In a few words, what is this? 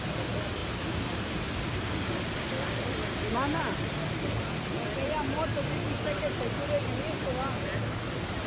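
ambient noise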